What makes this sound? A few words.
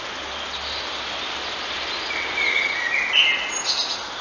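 bird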